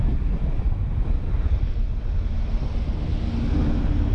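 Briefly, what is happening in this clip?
Wind buffeting the microphone of a bicycle rider speeding downhill: a loud, steady low rumble of rushing air.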